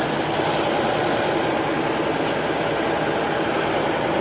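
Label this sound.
diesel engine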